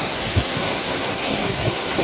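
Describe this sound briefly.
Steady rushing roar of a large waterfall pouring onto rock in heavy flow swollen by days of rain.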